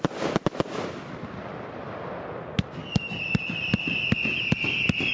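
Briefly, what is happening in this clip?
Fireworks display: a dense, rapid string of cracks and bangs for most of the time.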